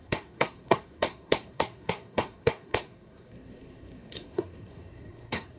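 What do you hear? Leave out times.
Hammer striking a chisel against wood.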